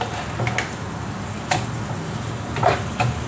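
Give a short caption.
Spatula tapping and scraping against a frying pan as salmon fillets are turned over: scattered light clicks.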